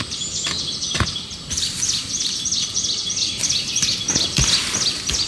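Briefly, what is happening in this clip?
A hoe chopping into burnt, ashy hillside soil, irregular knocks one after another.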